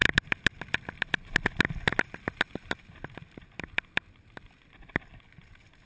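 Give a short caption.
Mountain bike riding down a rough gravel forest trail: a steady rumble of tyres on gravel with many sharp rattles and knocks from the bike jolting over bumps.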